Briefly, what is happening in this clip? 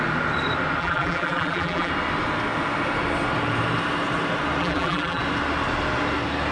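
Radio-controlled scale construction models at work.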